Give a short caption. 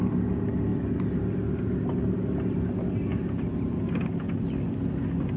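A motor running steadily.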